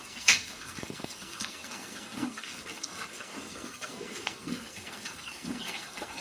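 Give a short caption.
Pigs grunting now and then in short, low grunts.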